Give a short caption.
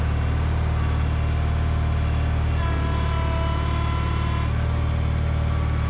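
John Deere 420 garden tractor's twin-cylinder engine running at a steady speed as the tractor moves slowly.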